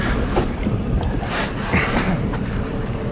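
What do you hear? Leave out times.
Wind buffeting the microphone over water sloshing against a small boat, with scattered short clicks and knocks from rod and reel while a tuna is fought to the boat.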